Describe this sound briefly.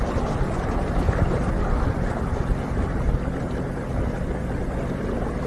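A steady low engine hum under a continuous rush of moving water.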